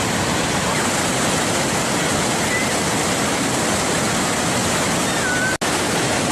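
Steady rushing noise of water, with a small jump in level about a second in and an instant dropout just before six seconds in, where the audio is cut.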